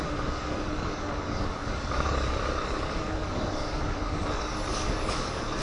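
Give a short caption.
Motorcycle engine running under way in traffic, heard from a helmet-mounted camera with wind and road noise.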